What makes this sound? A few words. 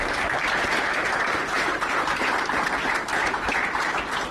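applause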